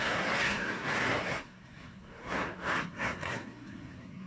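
Cardboard laptop box being opened by hand. About a second and a half of rubbing and scraping comes first, then three or four shorter scrapes as the box and its white packing foam are handled.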